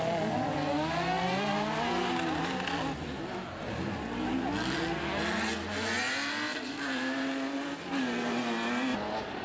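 Autocross buggy engines revving hard, several cars at once, their pitch rising and dropping again and again as they accelerate and back off.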